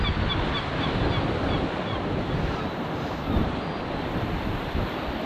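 Sea surf surging and washing over coastal rocks, with strong wind buffeting the microphone in gusts.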